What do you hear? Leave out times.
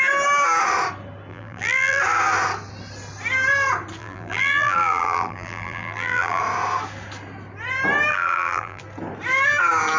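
Domestic cat meowing loudly over and over.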